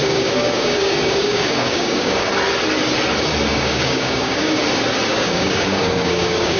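High-velocity pet grooming dryer blowing a steady rush of air through its hose and nozzle onto a wet dog's coat.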